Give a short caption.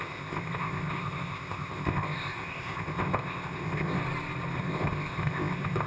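A 50 hp outboard motor pushing a boat along at speed: a steady engine drone with wind and water rushing past.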